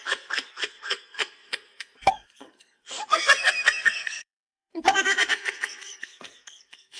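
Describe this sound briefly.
High-pitched giggling laughter laid over the clips as a laugh track.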